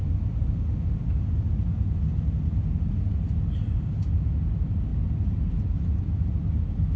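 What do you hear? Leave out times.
Steady low cabin rumble inside an Airbus A320-232 on final approach, the engines and the airflow past the airframe heard through the fuselage, with no distinct events.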